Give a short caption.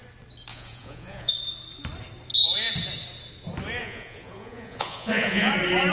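Gym ambience at a basketball game.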